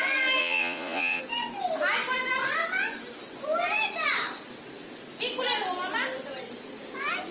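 Young children's voices at play, high-pitched calls and exclamations rising and falling in pitch, with no clear words.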